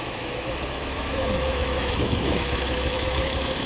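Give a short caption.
Snowmobile engine running under way.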